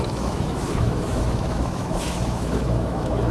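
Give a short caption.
Steady low rumble of a sportfishing boat's engine, with wind buffeting the microphone and water washing along the hull.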